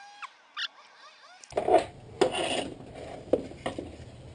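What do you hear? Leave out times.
Scattered light knocks, clicks and scrapes of hand tools and a long bar against metal as an alternator is worked into its mounting bracket.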